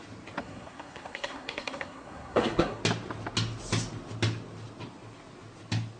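Hands shaping a ball of chocotone dough on a wooden tabletop: a run of light taps, then a cluster of louder pats and thumps of the dough against the table from about two seconds in, and one more near the end.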